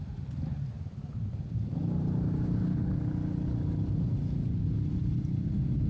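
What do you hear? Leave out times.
Wind buffeting the microphone with a heavy low rumble, while the engine of a passing motor vehicle hums.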